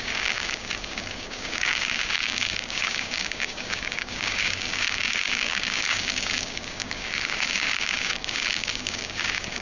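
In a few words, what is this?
ear pick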